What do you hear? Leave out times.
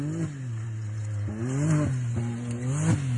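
Side-by-side (SSV) rally buggy at full race pace on a dirt stage, its engine repeatedly climbing and dipping in pitch as it accelerates and lifts.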